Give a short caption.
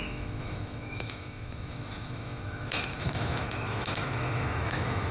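Small sharp plastic clicks and ticks as a snap-off utility knife picks at the break-tab on the lid of a plastic cleaning-paste tub. A few faint handling ticks come first.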